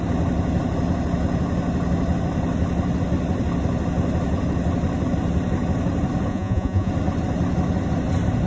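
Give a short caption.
Cummins ISL inline-six diesel of a 2005 New Flyer D35LF transit bus running at a steady pitch, heard from inside the bus.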